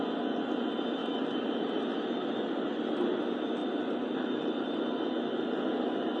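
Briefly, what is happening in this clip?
Lionel O-scale freight cars (tank cars and flatcars) rolling along three-rail track: a steady, even noise of metal wheels running on steel rail.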